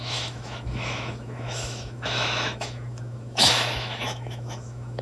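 Dog sniffing and snorting at a piece of banana in short breaths through its nose, with one sudden sharp, loud sound about three and a half seconds in.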